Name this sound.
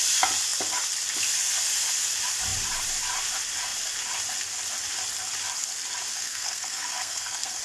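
frying pan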